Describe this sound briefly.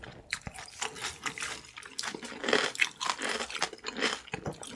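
Close-up eating sounds of kimchi-wrapped spicy noodles: wet chewing, smacking and crunching of kimchi cabbage.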